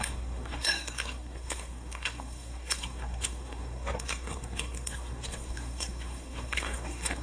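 Eating close to the microphone: chewing, with a fork clicking and scraping against a ceramic bowl. One sharper clink rings briefly about a second in.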